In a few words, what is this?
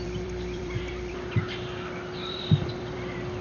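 birds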